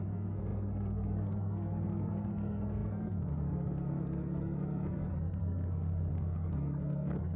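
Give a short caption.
Yamaha MT-07's 689 cc parallel-twin engine running under way, heard from the rider's seat without wind noise. Its pitch shifts up and down several times as revs change.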